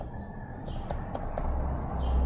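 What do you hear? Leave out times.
Typing on a computer keyboard: irregular key clicks over low background noise.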